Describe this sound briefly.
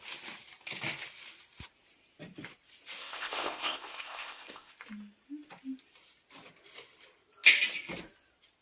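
Scattered knocks, taps and rustling of things being handled by hand.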